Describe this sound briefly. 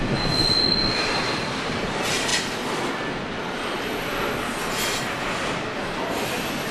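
Union Pacific double-stack container freight train rolling past: a steady rumble of steel wheels on rail with short clicks from the cars, and brief high-pitched wheel squeals.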